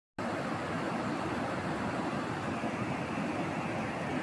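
White-water rapids of a mountain river rushing over rocks, a steady loud roar of water that starts after a split-second silent gap.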